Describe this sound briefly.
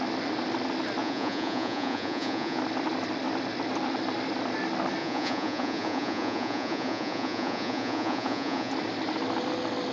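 Steady aircraft cabin noise heard from inside the passenger cabin: engines and rushing air blend into an even roar with a steady low hum, unchanging throughout while the plane flies its landing approach.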